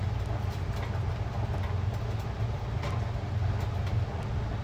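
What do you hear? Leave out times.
Wooden spoon stirring minced-meat sauce in a frying pan.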